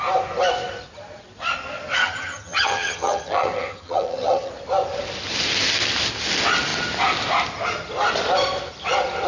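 A dog barking over and over in short, quick barks. A brief rush of noise swells and fades about six seconds in.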